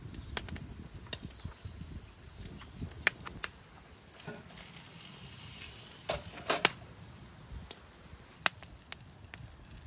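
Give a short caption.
Wood fire crackling in a small box-type fire pit, with irregular sharp pops and snaps over a low rumble.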